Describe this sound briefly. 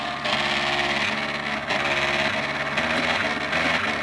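Stepper motors of a home-built wooden 3D printer whining as it prints.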